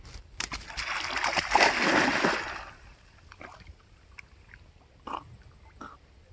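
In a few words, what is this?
dog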